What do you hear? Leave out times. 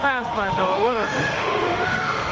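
A basketball bouncing on a hardwood gym floor as it is dribbled, under a steady mix of overlapping voices of players and spectators.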